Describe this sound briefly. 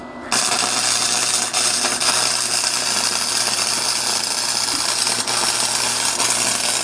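Arc welding.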